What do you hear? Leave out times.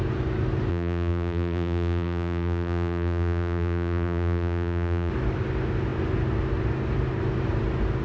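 Car driving along: a steady rumble of engine and road noise.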